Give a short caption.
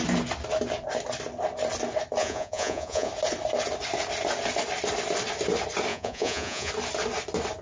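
A plastic rat-tail comb stirring bleach powder and peroxide developer into a lightener paste in a plastic tub: a continuous, irregular run of quick scraping clicks as the comb rubs and knocks against the tub's sides.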